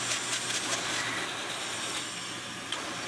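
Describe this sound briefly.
Poreba heavy-duty engine lathe running under power, its spindle and geared headstock giving a steady mechanical hum.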